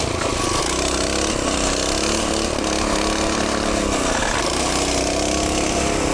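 Mini bike's small engine running as it rides over a gravel trail, its engine speed dropping and then picking back up about four and a half seconds in.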